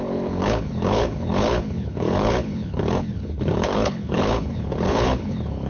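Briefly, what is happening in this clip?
A heavily modified racing motorcycle built around a Honda VFR750 V4 engine, standing with its rear wheel raised.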